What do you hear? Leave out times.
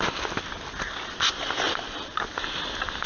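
Scattered clicks and knocks of a shotgun being handled close to the microphone.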